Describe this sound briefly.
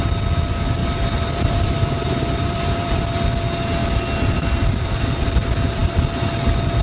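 Military helicopter in flight, heard from inside the open-doored cabin: a steady rotor and engine rumble with a high, steady turbine whine.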